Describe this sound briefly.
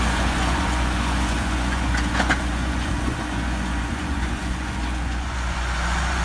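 Massey Ferguson 375's four-cylinder diesel engine running steadily under load while pulling a disc harrow through rice stubble.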